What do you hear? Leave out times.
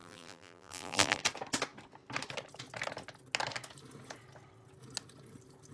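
Filtered water streaming from a Sawyer Mini filter into a stainless-steel kitchen sink as the plastic bottle above it is squeezed by hand, played at double speed.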